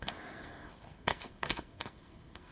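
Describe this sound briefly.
A deck of oracle cards being shuffled and handled by hand: irregular sharp snaps of card stock, with a few short soft slides between them.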